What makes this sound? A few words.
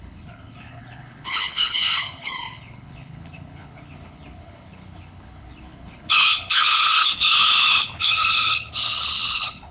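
rooster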